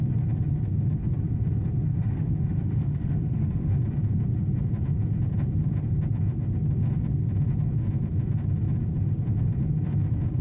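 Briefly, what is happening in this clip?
Steady cabin noise inside a Boeing 777-200 in the climb after takeoff: a deep, even rumble of the jet engines and rushing air, heard from a window seat by the wing.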